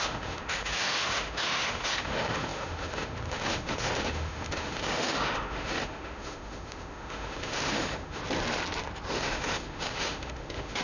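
Fine gravel crunching and scraping under gloved hands as a corrugated plastic conduit is dragged across it and worked into place, in irregular scrapes and rustles.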